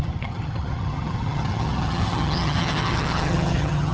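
A motor vehicle passing close by on the road, its engine and tyre noise growing steadily louder and peaking about three seconds in.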